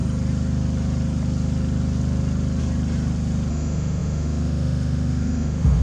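Steady low drone of an engine running at idle, with a brief low thump about five and a half seconds in.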